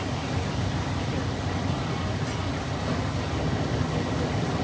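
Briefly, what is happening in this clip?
Steady sizzle of fish deep-frying in hot oil.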